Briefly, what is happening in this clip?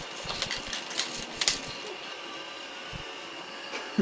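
A run of light clicks.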